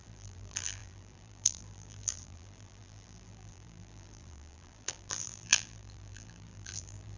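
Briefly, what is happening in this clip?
Irregular sharp clicks and light knocks from a printed circuit board being handled and turned in the hand, over a faint low hum.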